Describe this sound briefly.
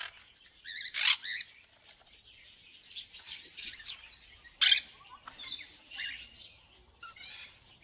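Scattered bird chirps and whistles.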